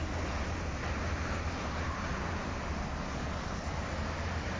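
Steady low rumble of a vehicle on the move, with road and wind noise and no distinct events.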